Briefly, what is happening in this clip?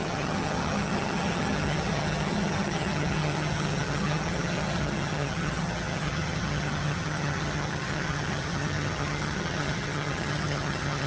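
TYM 574 diesel tractor engine running.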